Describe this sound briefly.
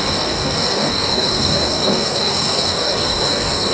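A steady chorus of insects trilling without a break.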